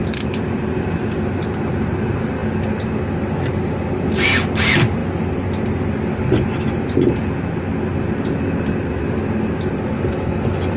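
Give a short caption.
Hand screwdriver driving screws into a fence energizer's plastic case.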